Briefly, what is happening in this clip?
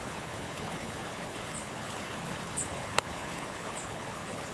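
Steady hiss of rain or sleet falling, with a few scattered sharp drips or ticks.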